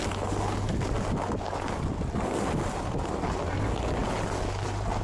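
Car engine running with a steady low hum as the car is jolted over rough, ridged lake ice, with irregular knocks and rattles from the body, heard from inside the cabin.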